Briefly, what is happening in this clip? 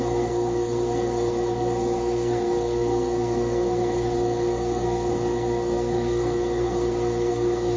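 Oven running with a dish baking inside: a faint, steady hum with several held tones and no change throughout.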